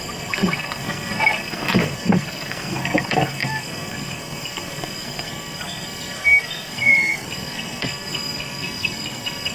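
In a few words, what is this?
boat knocks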